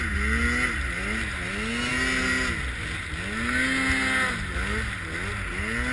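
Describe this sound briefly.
Arctic Cat M8 snowmobile's two-stroke engine, revved up and eased off over and over as it ploughs through deep powder.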